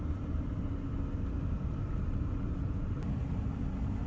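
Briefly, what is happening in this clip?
Steady low rumble of engine and road noise inside the cab of a Chevrolet pickup truck on the move, with faint whining tones that shift a couple of times.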